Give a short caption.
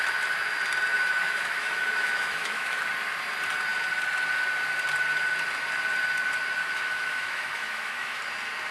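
Model railway train running past: a steady high whine from its motors.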